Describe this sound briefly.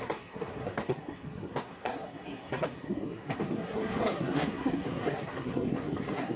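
Passenger train coaches' wheels clattering over rail joints and pointwork as the train runs through crossovers: sharp, irregular clicks over a steady rolling rumble, heard from an open coach door.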